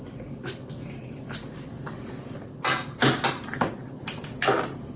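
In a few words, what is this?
lemon squeezer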